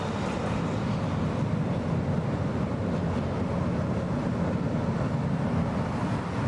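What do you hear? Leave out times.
A tram running along street track close by, with road traffic noise underneath.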